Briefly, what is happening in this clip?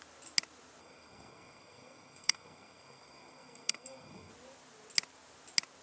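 Computer mouse button clicking.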